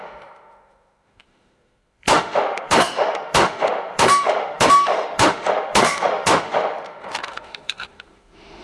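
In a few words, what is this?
pistol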